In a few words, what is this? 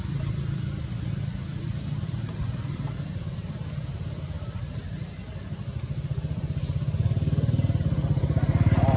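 engine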